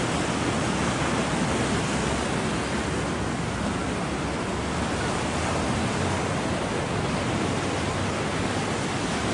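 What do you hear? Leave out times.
Ocean surf breaking and washing over a coastal rock shelf: a steady, even rush of waves.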